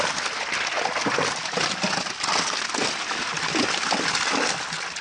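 Many fish thrashing in a tightly drawn fishing net, making a dense, continuous crackle of splashing water.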